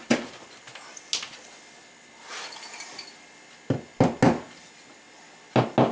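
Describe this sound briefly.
Power drill running in several bursts against the wall.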